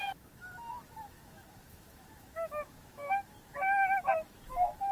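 Whooper swans calling: a few faint honks about a second in, then a run of louder, short honking calls in quick succession through the second half.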